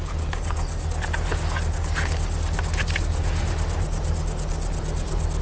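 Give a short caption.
Outdoor film ambience of insects chirring in a fast, even pulse over a steady low hum.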